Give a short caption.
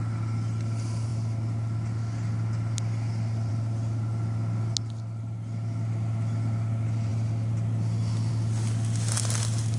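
John Deere 630 combine harvester's Perkins diesel engine running steadily under harvesting load, a constant low hum.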